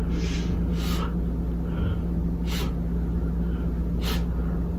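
A person eating a forkful of baked spaghetti squash, breathing in short, sharp breaths about four times while chewing, over a steady low hum.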